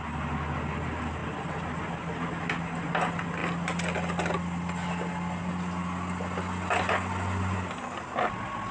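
Small plastic containers being handled, giving a few sharp clicks and taps over a steady low mechanical hum.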